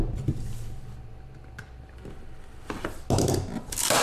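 A trading-card box being handled, with light clicks and taps, a knock about three seconds in, then a brief, loud scrape near the end as its lid is lifted off.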